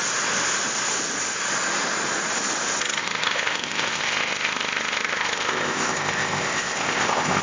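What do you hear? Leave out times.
Air ambulance helicopter, a twin-turbine BK 117, running on the ground with its rotors turning.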